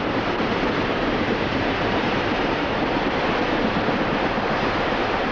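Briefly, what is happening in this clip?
The passenger cars of the 1976 Freedom Train rolling past at speed, a steady rushing noise of wheels on rail.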